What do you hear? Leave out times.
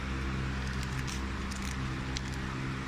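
Steady hum of a powder sachet packing machine running, with a few faint clicks over it.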